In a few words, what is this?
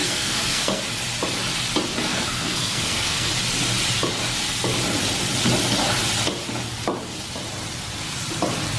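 wok frying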